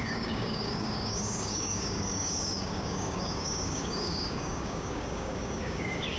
Štítného, Olomouc, Česká republika - birds, summer evening
birds recorded at the balcony on a summer evening
Olomouc-Nová Ulice, Czech Republic